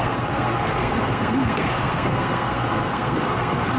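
Steady crowd noise in a large gymnasium as an audience gets to its feet: shuffling and low background voices, with no single sound standing out.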